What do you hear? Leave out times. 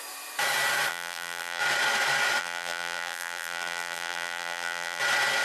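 CNC router spindle whining at a high, steady pitch as its bit carves an old oak beam.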